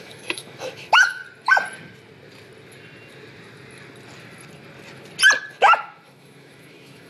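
Samoyed barking while running: a few short barks about a half to one and a half seconds in, then two loud barks in quick succession about five seconds in.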